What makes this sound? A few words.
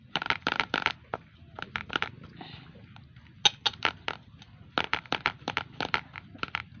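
hand pressing food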